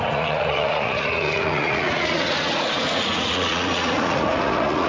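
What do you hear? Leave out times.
Alpha Jet turbofan engines passing in formation: a loud, steady jet roar with a whine that falls in pitch as the jets go by.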